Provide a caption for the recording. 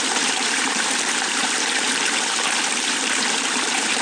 stream4 close
recorded with Sony PCM-D50, Tascam DAP1 DAT with AT835 stereo mic, or Zoom H2
close, flow, stream